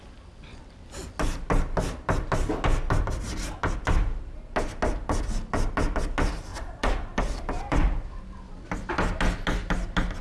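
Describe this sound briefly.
Chalk writing on a blackboard.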